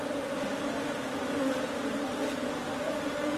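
A colony of Asian honey bees (Apis cerana) buzzing in a steady, even hum.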